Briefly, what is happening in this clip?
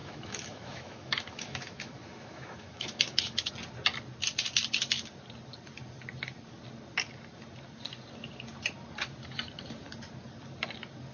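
Large plastic Mega Bloks toy blocks clicking and clattering as a toddler handles and stacks them: irregular light knocks.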